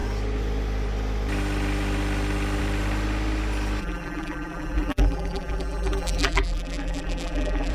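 John Deere 1025R compact tractor's three-cylinder diesel engine running steadily at working throttle while it drives the 260 backhoe digging, its note shifting a little about one and a half seconds in. A short sharp crack comes about six and a half seconds in.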